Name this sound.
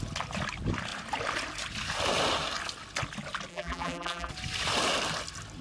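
water splashing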